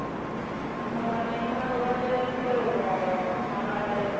Shin-Kobe Station - Shinkansen platform
Waiting for the Shinkansen Hikari to Nagoya.
Recorded with Olympus DM-550.